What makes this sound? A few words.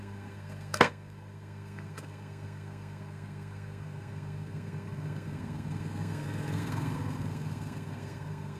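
rubbing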